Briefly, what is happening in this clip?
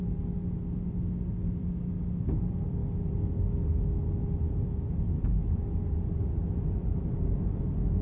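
Airliner cabin noise from a window seat over the wing.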